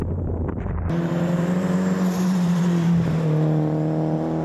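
Nissan 240SX's swapped SR20DET turbocharged inline-four running as the car drives. About a second in, a low rumble gives way abruptly to a clear, steady engine note, which dips slightly in pitch just past the middle and then holds.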